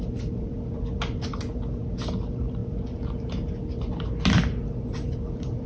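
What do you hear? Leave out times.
A plastic laptop battery pack being handled and fitted into the open laptop chassis: faint crackling and small clicks.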